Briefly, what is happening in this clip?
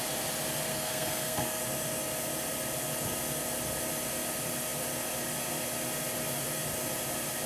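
Steam locomotive hissing.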